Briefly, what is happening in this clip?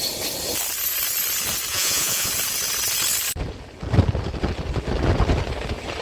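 Express passenger train running at speed, its wheels clattering over the rails with a steady rush of rail noise.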